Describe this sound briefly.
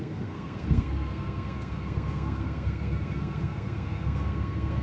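Cabin sound of a JR Central KiHa 11 diesel railcar under way: a steady low engine drone with thin whining tones that rise slowly in pitch as it picks up speed.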